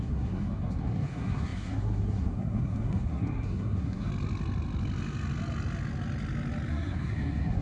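Custom 1957 Chevrolet's engine running with a loud, deep exhaust rumble as the car pulls away at walking pace, a little louder about one and a half seconds in.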